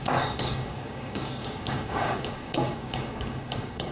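A fork mashing crumbled hard-boiled egg yolks in a ceramic bowl: irregular clicks and light scrapes as the tines knock against the bowl.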